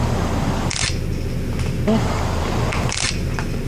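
Camera shutter firing twice, about two seconds apart, as a photo is taken.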